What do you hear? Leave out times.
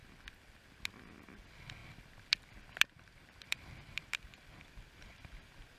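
Rain.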